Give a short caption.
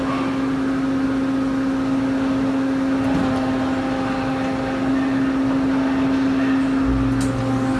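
Daewoo Puma 8 CNC lathe switched on and idling, with no cutting: a steady mechanical hum carrying a clear low tone.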